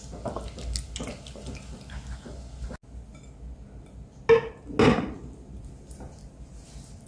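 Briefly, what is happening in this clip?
Silicone spatula stirring and mashing mascarpone, butter and egg yolks in a glass bowl.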